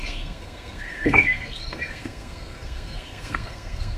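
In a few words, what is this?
bird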